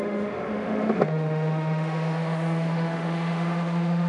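Car engine running with a steady drone that drops sharply in pitch about a second in, as at a gear change, then holds steady.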